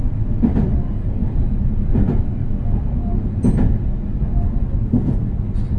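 Meitetsu 3100 series electric train running, heard from inside the car: a steady low rumble with the wheels knocking over rail joints about every second and a half.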